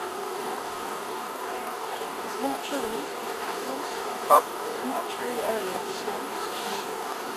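Honeybees buzzing in a steady hum around an open apiary hive, with single bees passing close and their pitch wavering up and down. A brief, much louder blip sounds about halfway through.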